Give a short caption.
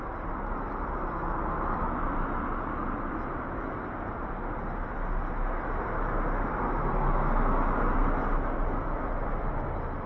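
Road traffic.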